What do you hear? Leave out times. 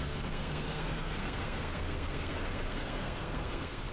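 Bus engine running with road noise, heard from inside the bus; the engine note shifts in pitch a few times.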